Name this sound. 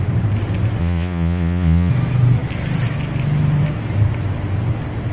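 cat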